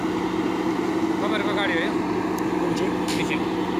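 JCB backhoe loader's diesel engine running steadily at a constant pitch as the machine works.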